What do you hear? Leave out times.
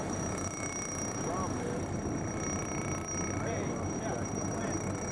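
Steady hiss of a fire hose nozzle spraying water over a firefighter in turnout gear for gross decontamination, over a steady mechanical drone with a thin high whine.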